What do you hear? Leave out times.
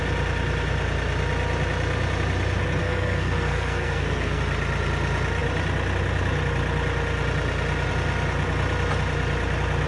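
Kioti tractor's diesel engine running steadily, driving the loader hydraulics as the quick-attach plate is worked into a grapple. A whine rides over the engine and shifts in pitch now and then.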